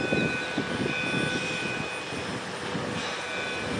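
Engines of heavy work-site machinery and vehicles running, a steady drone with uneven low rumbling and a thin steady whine above it.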